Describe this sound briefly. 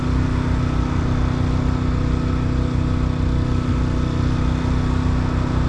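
Engine running steadily with a fast low pulse.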